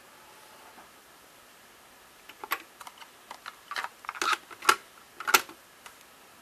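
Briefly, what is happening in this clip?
Plastic clicks and clacks of a cassette being loaded into a Nakamichi MR-1 cassette deck and its cassette door being shut.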